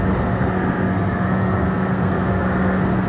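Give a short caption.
Tata Manza's 1.4-litre Safire 90 four-cylinder petrol engine droning at high revs, near 5,500 rpm, while the car holds about 150–160 km/h close to its top speed. It is heard inside the cabin, mixed with wind and road noise. The pitch stays steady throughout.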